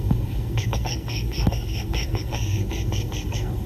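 Stylus rubbing and tapping across a tablet screen in a quick run of short strokes as highlighter marks are erased, with one sharp tap partway through.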